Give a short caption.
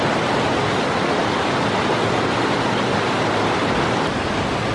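Steady rushing outdoor background noise.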